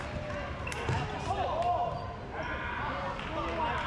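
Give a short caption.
Dodgeballs being thrown and smacking against the hard gym floor and players in a series of sharp knocks. Players are shouting over them, and the whole hall echoes.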